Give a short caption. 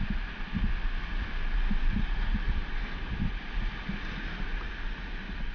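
Wind buffeting the microphone: a steady low rumble with irregular low thumps and a hiss over it.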